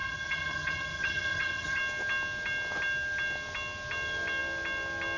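Railroad grade-crossing warning bell ringing, about three strikes a second, as the crossing gates come down. About three and a half seconds in, the approaching locomotive's Nathan K5LA five-chime air horn joins, a steady chord quieter than the bell.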